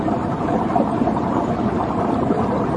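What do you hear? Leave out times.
A winter brook running under ice: steady, unbroken flowing water with many small uneven flickers of sound throughout.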